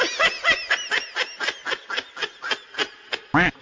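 High-pitched laughter: a long run of quick 'ha' pulses, about five a second. Near the end comes a single short, loud low sound.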